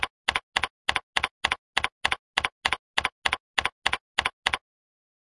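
Computer keyboard keystrokes typing out a word at an even pace, about three a second. There are some sixteen key clicks, each a quick double click, and they stop about four and a half seconds in.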